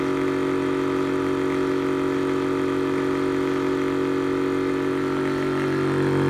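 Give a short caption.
Blue Zhongyan 4500 psi electric PCP high-pressure compressor running steadily with a constant hum as it pumps an 18 cubic inch tank up past 3000 psi.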